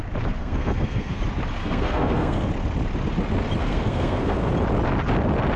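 Wind buffeting the microphone: a loud, steady rushing noise with a heavy low rumble that flickers quickly.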